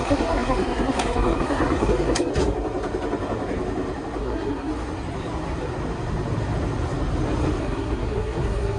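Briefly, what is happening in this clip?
Inside a Tri-Rail commuter train with Hyundai Rotem bi-level coaches: the steady rumble and rattle of the moving train, with scattered sharp clicks and knocks.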